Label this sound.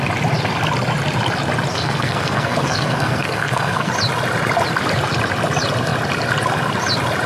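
stream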